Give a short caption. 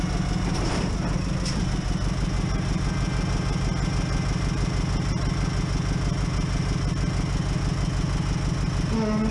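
Truck engine running steadily while its hydraulic hoist works the full scrap-metal bin.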